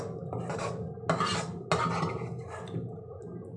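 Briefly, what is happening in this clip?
A spoon scraping and clinking against a non-stick pan in a run of short scrapes, getting the last of the fried tempeh out of the pan and into a glass container. A steady low hum sits underneath.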